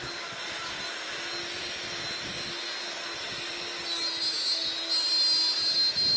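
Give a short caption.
CNC router spindle cutting wood while a shop vacuum draws dust through the router's dust shoe: a steady whine of motors and suction.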